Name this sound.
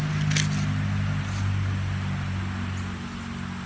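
hum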